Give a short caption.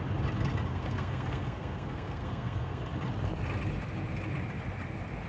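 Sugarcane truck's engine running steadily, heard from inside the cab as a continuous low rumble.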